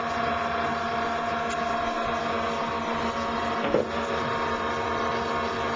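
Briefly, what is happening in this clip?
RC model tug boat running, a steady motor hum and whine that holds one pitch throughout.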